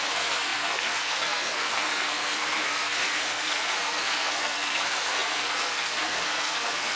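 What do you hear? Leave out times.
Man-made rock pool waterfall running steadily: water falling in thin streams off a rock ledge and splashing into the pool, with a steady even splashing hiss.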